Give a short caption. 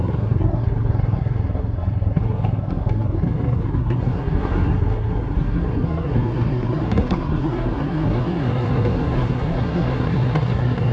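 Small motorcycle engine running while riding, with wind rumble on the microphone.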